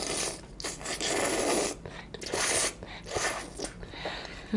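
A person slurping noodles in several airy draws, the first lasting about two seconds and the later ones shorter, with a brief voiced hum near the end.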